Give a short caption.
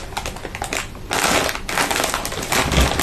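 Large plastic crisp packet crinkling and rustling in irregular crackles as a hand rummages inside it for a crisp.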